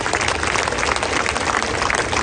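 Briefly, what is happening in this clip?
Large outdoor crowd clapping and applauding.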